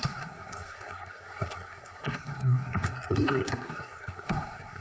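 Computer keyboard keystrokes typing a short terminal command: irregular, spaced-out key clicks, a few of them sharper than the rest.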